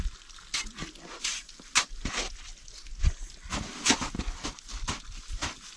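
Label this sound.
pickaxe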